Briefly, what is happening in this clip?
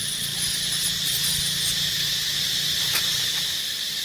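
Steady high-pitched insect chorus droning without a break, with a few faint clicks over it.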